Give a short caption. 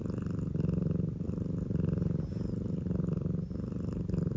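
Domestic cat purring steadily.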